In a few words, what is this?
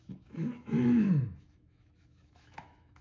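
voice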